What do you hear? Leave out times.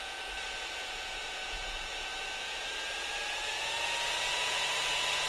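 12-volt four-pole brushless DC fan, driven by an AH276 chip and overvolted to about 20 volts, running with a steady rush of air and a motor whine.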